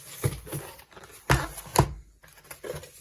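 Cardboard packaging being handled as a white product box is pulled out of a corrugated cardboard shipping box: a string of light knocks and scrapes, with two sharper knocks around the middle.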